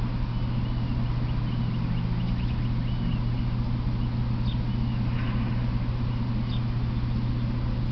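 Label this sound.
hum and birds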